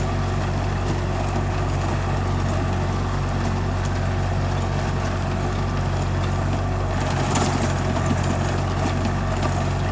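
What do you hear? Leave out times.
Sonalika DI 32 RX tractor's diesel engine running steadily under load while its rear rotavator churns through soil.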